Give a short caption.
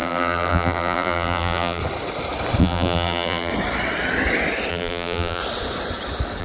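Electric Bambino kart with a MightE motor whining as it passes.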